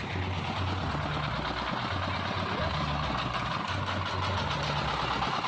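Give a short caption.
Stationary engine that drives a swinging-boat fairground ride, running steadily.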